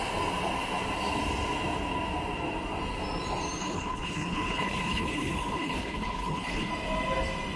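Metro train moving past the station platform at low speed: a steady rumble of wheels on rail with a high, steady whine over it.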